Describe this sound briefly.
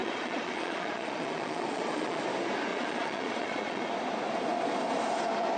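Intercity coaches rolling past, wheels running on the rails.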